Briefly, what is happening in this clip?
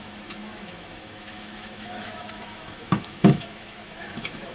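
Handling noises from a phone repair.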